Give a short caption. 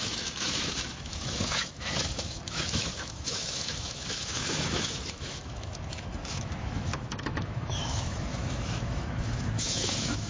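Plastic trash bags rustling and crinkling as they are handled and shifted inside a dumpster, with many short crackles.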